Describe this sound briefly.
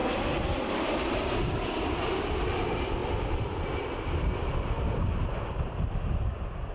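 Boeing 787-9's GEnx-1B turbofans on final approach passing low overhead.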